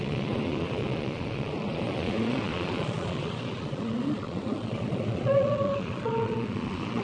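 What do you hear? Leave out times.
Small waves breaking and washing up on a sandy beach, a steady surf sound, with brief voices now and then.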